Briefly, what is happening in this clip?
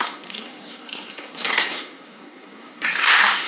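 Plastic food packaging and storage containers rustling and knocking as they are handled and set into a refrigerator, in several short bouts.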